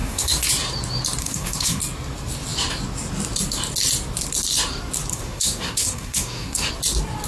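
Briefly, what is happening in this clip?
Pinches of salt taken from a plate and sprinkled by hand over tomato slices in a glass baking dish.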